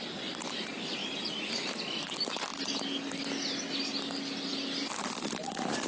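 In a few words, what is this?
birds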